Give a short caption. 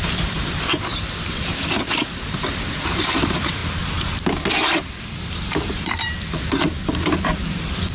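Knife chopping tomato on a cutting board.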